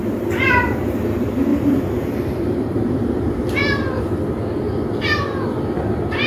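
Domestic cat meowing four times, short meows that each fall in pitch, over a steady low hum.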